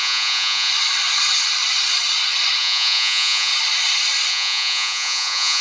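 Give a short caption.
Twin Pratt & Whitney Canada PW306C turbofans of a Cessna 680 Citation Sovereign running as the jet taxis: a steady loud hiss with a faint high whine held at one pitch.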